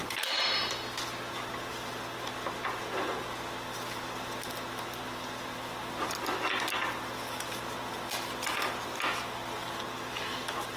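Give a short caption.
Metal saw-chain links clinking and knocking against the chainsaw's bar and clutch sprocket as a new chain is worked into place by hand. The clicks are scattered.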